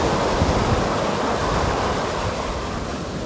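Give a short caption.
Sea waves breaking and washing up onto a beach.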